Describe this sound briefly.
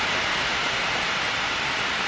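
Steady in-flight cockpit noise of an Aero L-39 Albatros jet trainer: an even, unbroken hiss of jet engine and rushing air that holds the same level throughout.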